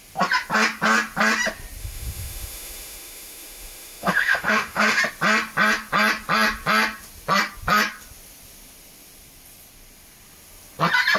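White Pekin duck quacking loudly in three bouts of rapid, evenly spaced quacks, about three a second, with short pauses between: the insistent calling the owner calls angry.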